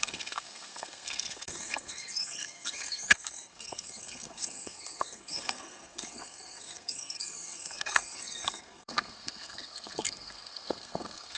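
Repeated high-pitched squeaky chirps, with a few sharp knocks as plywood speaker-box panels are handled and fixed.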